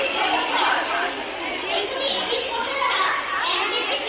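Many children's voices chattering and calling over one another.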